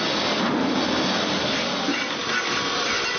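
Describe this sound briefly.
Hand saw cutting wood on a building site: a steady rough scraping.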